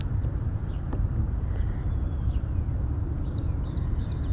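Outdoor lakeside ambience: a steady low rumble, a thin high insect drone, and a few short bird chirps near the end.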